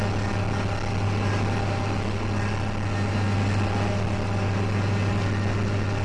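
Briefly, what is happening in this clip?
Tractor engine running steadily under load, driving an Elho Cobra 7710T trailed forage harvester through grass windrows, heard from inside the tractor cab as a steady low drone.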